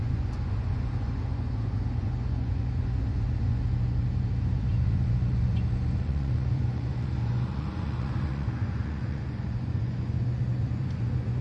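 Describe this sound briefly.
Car engine hum and road noise heard from inside the cabin while driving.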